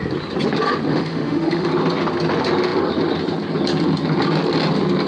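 Hard plastic wheels of a ride-on twist car rolling over rough concrete: a steady, continuous rumble.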